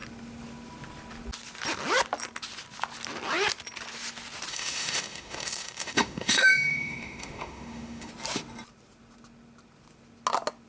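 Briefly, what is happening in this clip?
Rustling and crinkling in irregular bursts.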